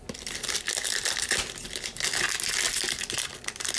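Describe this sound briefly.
Trading-card pack wrappers being torn open and crinkled by hand.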